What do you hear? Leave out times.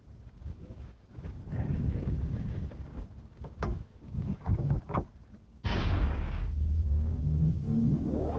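Knocks and clatter of gear being handled in a bass boat.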